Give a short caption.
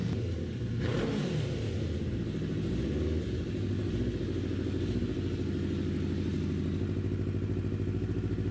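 Honda CBR1000RR inline-four engine in an off-road buggy running under load while the buggy is driven in first gear.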